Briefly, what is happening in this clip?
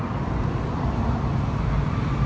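Low rumble of a motor vehicle, engine and road noise, growing steadily louder as it approaches.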